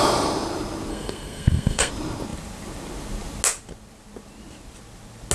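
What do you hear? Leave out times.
Fingernails picking and clicking at the edge of a clear acrylic lamp panel, trying to lift its stubborn protective film.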